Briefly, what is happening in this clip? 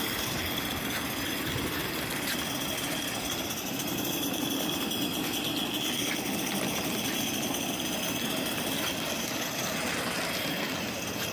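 Live-steam Forney model locomotive running on its track: a steady hiss of steam with light mechanical rattling.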